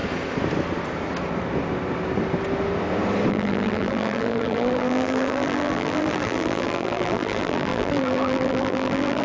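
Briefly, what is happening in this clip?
BMW M3's engine with road and wind noise, heard from inside the cabin.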